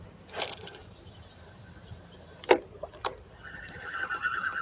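A spinning rod and reel being cast and wound in: a short swish of line going out with a falling whistle, then two sharp clicks, then from about three and a half seconds in a steady, evenly ticking whir of the reel being cranked.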